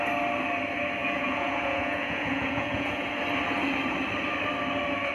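Indian Railways EMU local train running past close by: a steady rush of wheel-on-rail noise with a steady whine running through it.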